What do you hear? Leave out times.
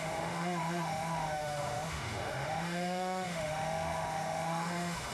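Chainsaw cutting khaya (xà cừ) wood.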